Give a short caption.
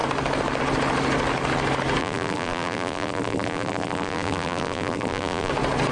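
Helicopter in flight: the rotor beats rapidly and evenly over a steady low engine hum.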